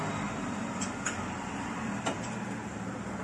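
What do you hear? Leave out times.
A few light metallic clicks and taps of parts being handled at a motorcycle's rear shock absorber mount.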